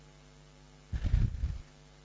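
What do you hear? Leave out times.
Hard, irregular exhalations of a man straining on an exercise bike, puffing into a close microphone as a series of about six low thumps. A steady low electrical hum runs underneath.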